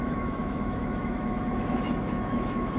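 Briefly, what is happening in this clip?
EMD GP7 diesel locomotive's 16-cylinder 567 engine running steadily as the unit moves slowly through yard trackwork: an even drone with a steady high whine over it.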